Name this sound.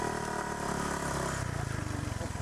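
engine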